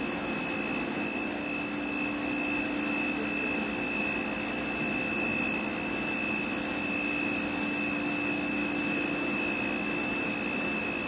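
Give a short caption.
Rüsch RDU beam drilling and sawing line running: a steady machine whine made of several constant tones over a hiss.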